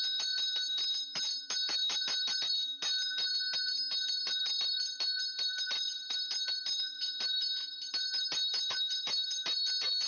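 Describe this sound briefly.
Temple bell rung rapidly and without a break during the lamp-waving (aarti).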